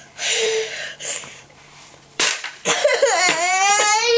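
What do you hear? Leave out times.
A young child crying.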